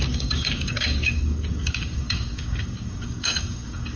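Scattered light metallic clicks and taps of a steel bolt and mounting bracket being handled and started by hand into the engine block, with one sharper click about three and a half seconds in.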